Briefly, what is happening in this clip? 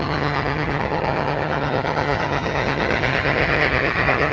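A train approaching on the rails, its running noise growing steadily louder.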